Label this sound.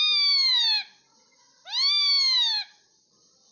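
parakeet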